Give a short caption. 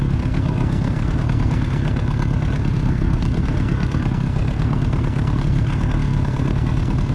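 Outboard motor running steadily at low trolling speed, with an even, unchanging drone.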